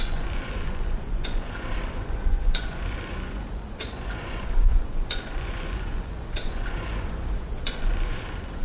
ratingen, kirche peter + paul, dicke märch
aufnahme im glockenturm miitags, glockenläuten der dicken märch (glockennmame), beginn mit kettenantrieb der glocke
- soundmap nrw
project: social ambiences/ listen to the people - in & outdoor nearfield recordings
marktplatz, katholische kirche peter + paul